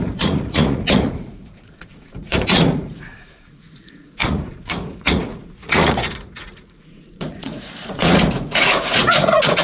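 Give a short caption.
Hammer driving a chisel against the nail heads of rusty corrugated steel siding, in quick runs of sharp metallic taps with short pauses between, to knock the nails off and free the panels.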